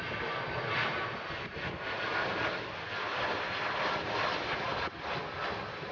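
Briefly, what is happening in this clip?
Turbofan engines of a four-engined BAe 146-family regional jet at climb power as it climbs out after takeoff. A steady jet engine noise.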